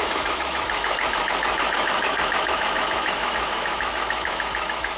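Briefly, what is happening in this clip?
VW Golf Mk4 2.8 VR6 engine idling, with a fast, even ticking from the serpentine belt drive. The owner takes the noise for a worn tensioner pulley that needs changing.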